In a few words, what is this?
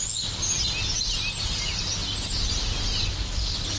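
birds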